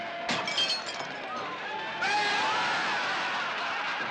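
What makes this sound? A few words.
breaking glass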